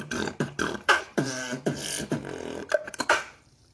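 Solo beatboxing: fast vocal percussion hits with a short pitched, wavering vocal tone in the middle of the pattern, stopping about three and a half seconds in.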